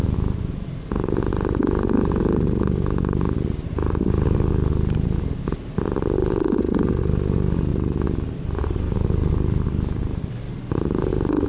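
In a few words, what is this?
cat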